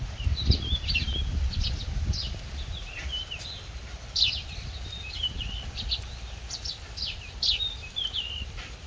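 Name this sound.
bird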